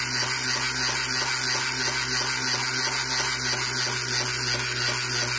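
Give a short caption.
Small battery-powered electric motor and plastic gearbox of a Tamiya Flying Seagull display kit running steadily, driving the crank that flaps the seagull's wings.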